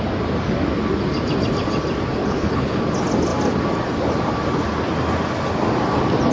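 Steady low outdoor rumble, like wind or distant traffic, under a faint steady hum. Three short runs of rapid high ticks come about a second in, around three seconds in, and near the end.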